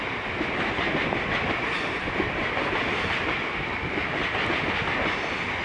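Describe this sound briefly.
Train of coal hopper wagons rolling past steadily, wheels clattering over the rail joints of a junction.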